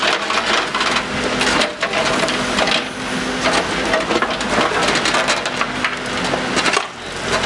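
Excavator bucket digging and scraping through gravel, soil and broken asphalt in a trench: a constant crunching and clatter of stones over the steady hum of the excavator's engine. It drops off briefly about six and a half seconds in.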